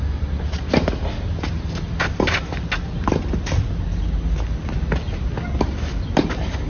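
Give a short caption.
Tennis ball struck by rackets in a rally on a clay court.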